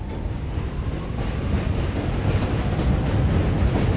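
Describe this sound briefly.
R160B subway train with Siemens propulsion pulling out of the station.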